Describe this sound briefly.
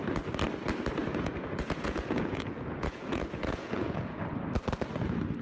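Fireworks going off in a rapid, dense barrage of bangs and crackling.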